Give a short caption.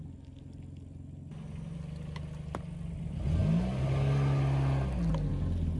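A car's engine runs at low speed and revs up several times as the car creeps forward and back over objects. Sharp cracks, crunches and pops come from plastic bottles, balloons and small plastic items being crushed under the tyre.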